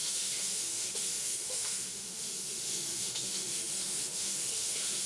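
Vegetables and soy-protein vegan beef sizzling in a wok over a high gas flame while a metal ladle stirs and tosses them, clinking and scraping against the wok now and then. A steady low rumble runs underneath.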